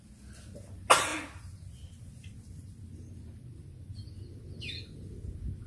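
A single short, loud cough about half a second in, over a low steady outdoor rumble. Faint high bird chirps come a few seconds later.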